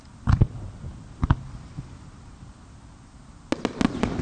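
Fireworks going off: three deep booms in the first second and a half, then a quick run of about five sharp bangs from shells bursting near the end, followed by a rolling echo.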